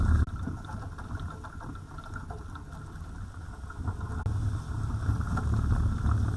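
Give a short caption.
Wind buffeting the microphone and water rushing and splashing past the hulls of a sailing catamaran moving at about 13 to 15 knots.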